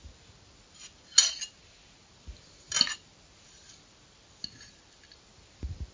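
A metal spoon clinking, twice, about a second and a half apart, with soft low bumps of handling near the start and near the end.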